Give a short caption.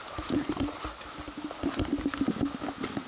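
Footsteps on the ground, a quick, irregular run of steps.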